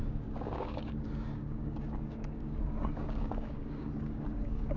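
An engine running steadily, a low hum with several fixed tones. Over it come a few faint rustles and knocks as a wet crab-ring rope is hauled in hand over hand.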